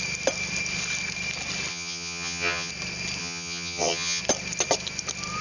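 Coconut pieces frying in hot coconut oil in an aluminium pan, a steady sizzle, with scattered clinks of a metal slotted spoon against the pan.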